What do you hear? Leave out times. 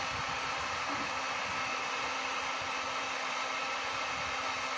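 A hot-air plastic welding gun's blower running steadily while filler rod is welded into a plastic water tank. It gives a constant hiss with a few steady hum tones in it.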